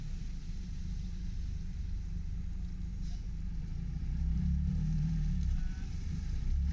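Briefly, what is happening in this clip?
A city transit bus's engine running as the bus drives up and passes close by.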